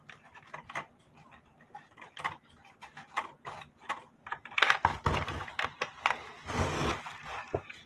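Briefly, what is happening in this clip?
Hands and a screwdriver working on a wooden cuckoo clock case: scattered small clicks and taps of metal and wood.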